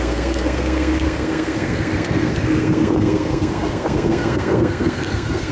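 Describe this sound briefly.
City street traffic: cars passing slowly along a shopping street.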